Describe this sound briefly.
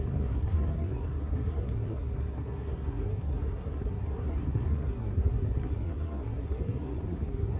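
Bombardier Innovia APM 100 rubber-tyred people mover heard from on board while running along its concrete guideway.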